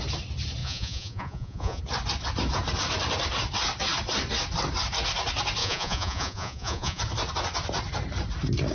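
Paintbrush scrubbing acrylic paint onto a canvas in quick back-and-forth strokes, about five or six a second, getting louder about three seconds in.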